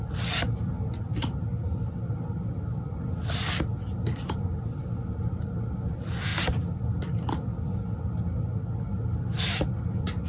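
Tarot cards slid one at a time off the top of a deck held in the hand. There is a short papery swish of card against card about every three seconds, four in all, with a light tick or tap after each.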